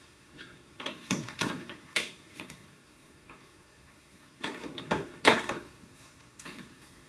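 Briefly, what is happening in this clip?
Case panels of a Honda EM400 portable generator being fitted back on and fastened by hand: scattered clicks, taps and knocks.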